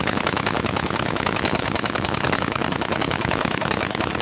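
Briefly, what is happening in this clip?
Impact wrench hammering on the nut of a puller's threaded rod, drawing a stuck power cell out of a hydraulic rock breaker's frame. It runs in three long bursts with short pauses between them.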